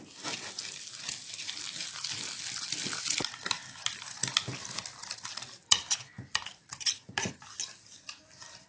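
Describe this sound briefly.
Water is poured onto gram flour with a steady hiss.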